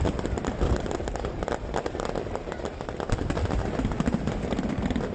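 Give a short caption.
Fireworks display.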